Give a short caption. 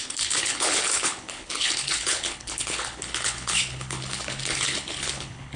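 Foil wrapper of a 2016 Bowman baseball card pack being torn open and crinkled by hand.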